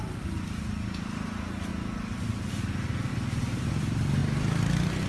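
Steady low rumble of a running motor-vehicle engine, swelling a little louder about four seconds in.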